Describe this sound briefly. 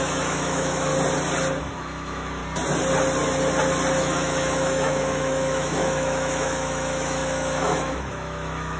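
Pressure washer running, its spray hissing against a car's underbody over a steady motor hum.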